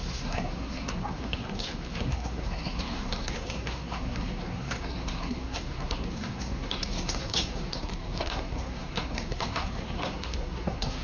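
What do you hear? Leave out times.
Rotisserie chicken being pulled apart by hand and chewed close to the microphone, with irregular sharp clicks of mouth and meat.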